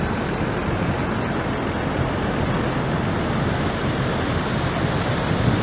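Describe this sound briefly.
An engine running steadily under an even rushing noise.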